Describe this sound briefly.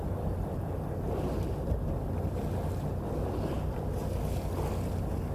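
Fishing boat's engine running steadily, with wind on the microphone and waves against the boat.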